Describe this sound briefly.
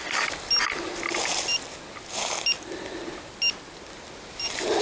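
Footsteps pushing through dry leaf litter and brush.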